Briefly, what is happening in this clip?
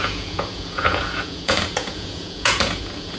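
Metal spoon scraping and clicking against a stainless-steel idli plate as steamed idlis are prised out of their moulds: soft scrapes.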